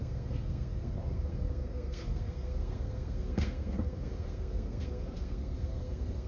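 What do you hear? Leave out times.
Scattered light clicks of tableware during a meal over a steady low rumble.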